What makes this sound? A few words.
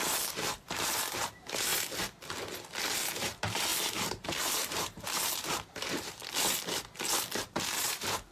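slime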